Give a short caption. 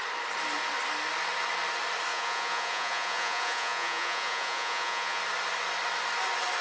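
Cheap Harbor Freight electric buffer running steadily with its pad pressed against a boat hull: an even whir with a thin, steady whine. The polisher shakes as it turns slowly.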